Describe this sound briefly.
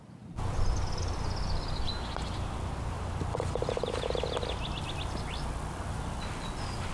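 Putter striking golf balls on a putting green.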